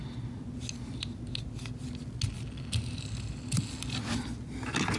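Small die-cast metal toy cars handled in the fingers: faint, scattered clicks and light taps, a little louder near the end as one car is swapped for another.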